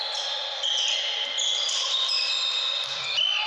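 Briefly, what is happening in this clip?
Indoor volleyball game in an echoing sports hall: players' voices and calls, the ball thudding and bouncing, and short high squeaks of sneakers on the court floor.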